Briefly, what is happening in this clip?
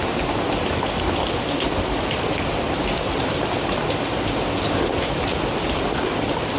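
A dog eating from a wooden bowl up close, chewing and licking wet food: many small scattered clicks over a steady even hiss.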